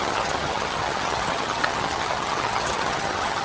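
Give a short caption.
Steady rain falling, an even hiss with scattered sharper ticks of individual drops.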